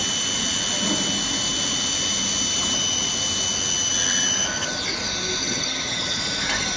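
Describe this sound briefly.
Handheld fiber laser welding machine running with a steady high-pitched whine and hiss while welding stainless steel sheet.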